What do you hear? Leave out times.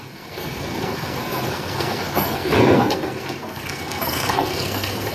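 Mitsubishi Fuso diesel cargo truck driving slowly up a ferry's steel loading ramp, its engine running steadily.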